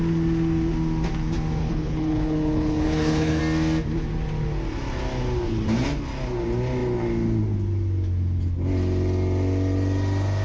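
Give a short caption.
Race car engine under load, recorded onboard. It holds a steady high pitch.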